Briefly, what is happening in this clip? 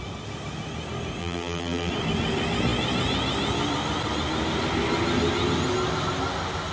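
South Western Railway electric multiple-unit train pulling out of the station: the whine of its traction motors climbs in pitch as it speeds up, mixed with wheel and running noise.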